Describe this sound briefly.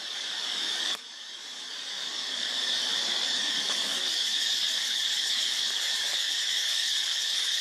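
Steady, shrill chorus of insects in the forest, one high, even drone.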